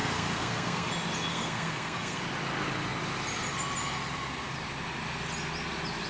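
Passenger express train running past on the track as its last coaches go by, a steady rushing noise that slowly fades as the train draws away.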